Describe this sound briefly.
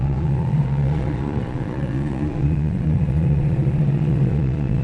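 Mercedes-Benz O530 Citaro city bus under way, heard from inside the passenger cabin.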